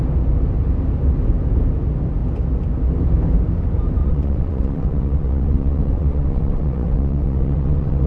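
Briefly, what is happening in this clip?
1-ton refrigerated box truck cruising on a highway: steady engine and tyre rumble.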